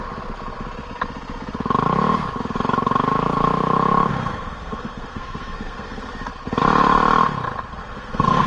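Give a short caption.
A small engine revving up and down.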